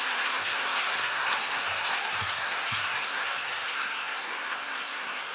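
Audience applauding, a steady patter of many hands clapping that eases off slightly toward the end.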